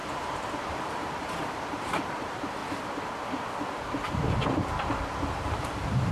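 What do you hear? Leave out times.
Wooden roof truss being shifted by hand across the timber frame's top beams: a few sharp wood-on-wood knocks and scrapes.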